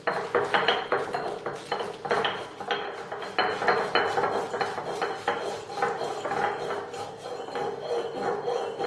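Stone roller crushing and grinding garlic cloves and a ripe red chilli into paste on a granite grinding stone, in repeated rough rubbing strokes with knocks, about two a second.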